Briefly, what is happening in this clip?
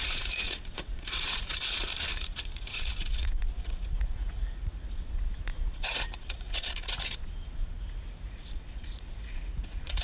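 Small metal objects clinking and jingling against each other as they are handled, in several short bouts with pauses between.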